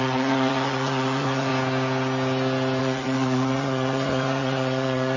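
Arena goal horn sounding a steady chord of several held notes for a Colorado Avalanche home goal, over a cheering crowd.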